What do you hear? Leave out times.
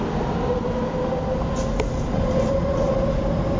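Hong Kong MTR K-Train electric multiple unit (Hyundai Rotem) pulling away into a tunnel.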